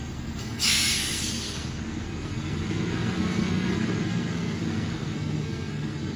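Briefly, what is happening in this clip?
Rear-load garbage truck idling at the curb while the collector works at the back.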